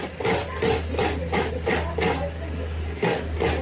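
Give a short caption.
Coconut flesh being scraped by hand from a half shell on a grater.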